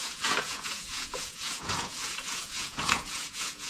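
Motorcycle wheel being scrubbed by hand, a run of uneven rubbing strokes about two a second.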